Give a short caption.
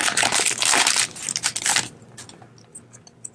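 Pokémon TCG Breakthrough booster pack's foil wrapper being torn open and crinkled.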